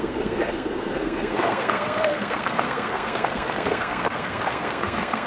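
A small rocky stream flowing steadily, its water splashing and rushing through a narrow gap between boulders into a pool.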